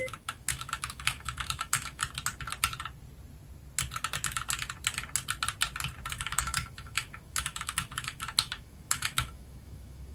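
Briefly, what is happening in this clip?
Typing on a Keychron Q1 aluminium-cased mechanical keyboard.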